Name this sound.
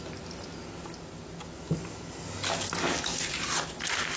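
cat eating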